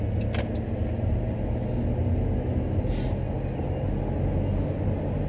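Dodge Grand Caravan minivan heard from inside the cabin, pulling away: a steady low engine and road hum, with a single sharp click about half a second in.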